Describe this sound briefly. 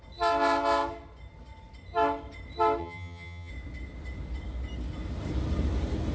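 General Electric BB36-7 diesel locomotive sounding its horn as it approaches.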